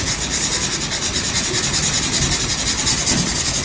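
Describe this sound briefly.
Felt-tip marker scratching over paper in rapid, even back-and-forth shading strokes, faint.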